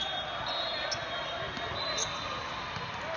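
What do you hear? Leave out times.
Indoor volleyball play in a large, echoing hall: sharp slaps of the ball being struck and short high-pitched squeaks recur over a steady hubbub of voices.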